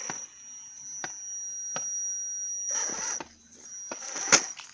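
Electric drive motor of a Defender 90 RC scale crawler whining at a steady high pitch as it creeps over rocks, with scattered clicks and a sharp knock about four and a half seconds in.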